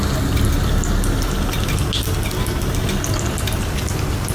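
Chicken cutlets deep-frying in a pan of hot oil: a steady sizzle with scattered small pops and crackles, one sharper pop about one and a half seconds in.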